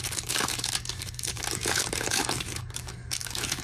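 Foil wrapper of a Topps Chrome baseball card pack being torn open and crinkled by hand, a quick run of ripping and crinkling that dies down near the end.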